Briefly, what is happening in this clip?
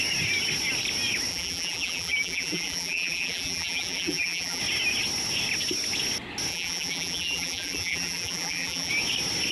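Dense chorus of many small birds chirping, over a steady high-pitched whine.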